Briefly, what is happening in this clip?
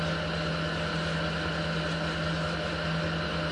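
Metal lathe running, a steady machine hum and whine.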